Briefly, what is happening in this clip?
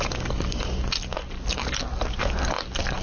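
Close-miked eating of seafood: wet sucking and chewing with many sharp crackles and crunches as meat is pulled from the shell.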